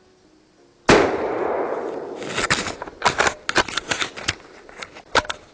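A single .450 Bushmaster rifle shot about half a second in, very loud, its boom dying away over about a second. It is followed by a run of sharp clicks and clattering knocks from gear being handled close to the microphone.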